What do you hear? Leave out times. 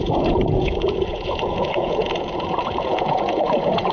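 Muffled underwater water noise heard through a camera's waterproof housing.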